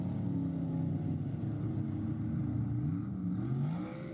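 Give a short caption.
Engines of lifted mud-bogging trucks on oversized tires running hard through a mud pit: loud and steady.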